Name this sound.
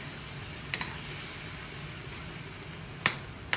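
frying food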